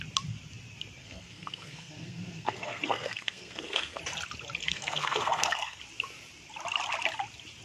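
Shallow stream water trickling, stirred into splashing in several short bursts, with scattered light clicks.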